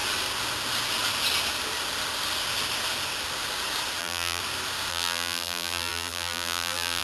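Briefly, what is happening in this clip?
Coal hopper cars of a unit freight train rolling past close by: a steady loud rumble and rush of steel wheels on rail.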